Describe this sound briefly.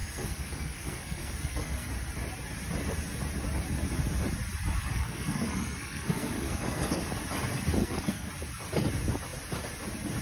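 Steam-hauled train moving off, heard from the carriage behind the locomotive: a steady hiss of steam over the rumble of the carriage wheels.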